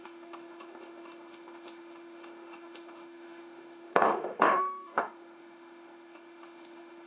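Small glass bowls and a whisk knocking against a stainless steel saucepan as ingredients are scraped in. There are three sharp clinks a little past the middle, the second ringing briefly, over a faint steady hum and faint regular ticking.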